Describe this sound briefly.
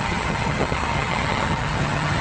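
Land Rover Range Rover (L405) engine idling steadily under the open bonnet.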